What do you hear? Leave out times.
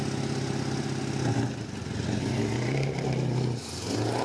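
Scania V8 diesel cabover tractor held at high revs.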